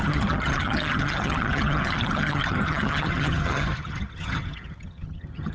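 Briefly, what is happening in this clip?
Water rushing and splashing past a GoPro mounted on a towed subwing as it glides underwater and near the surface, over a steady low hum. The rushing hiss drops away several times and swells again.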